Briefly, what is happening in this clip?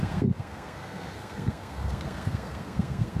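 Wind buffeting the microphone in irregular low gusts.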